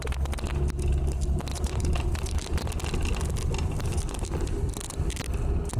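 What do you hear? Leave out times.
Lada 2107 driving over a rough dirt track, heard from inside the cabin: a steady low engine drone with frequent knocks, clicks and rattles from the bumpy ground.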